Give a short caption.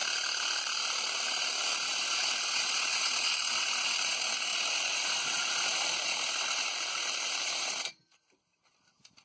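Craftsman 19.2-volt cordless reciprocating saw cutting through a car's exhaust pipe.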